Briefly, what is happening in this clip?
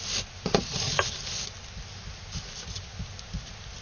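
Hands handling and rubbing glued wooden cut-out pieces over newspaper.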